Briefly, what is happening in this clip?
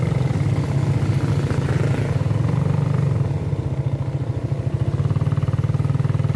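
Motorcycle engine running steadily at low road speed, heard from the rider's own bike, with a loud low hum that eases off briefly a couple of times.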